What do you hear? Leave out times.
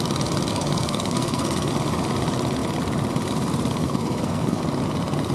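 Steady drone of an outrigger fishing boat's engine driving it through rough, breaking surf, blended with the rush of the waves.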